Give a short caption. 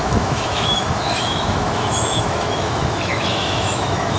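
Steady rumbling background noise, with short high chirps now and then.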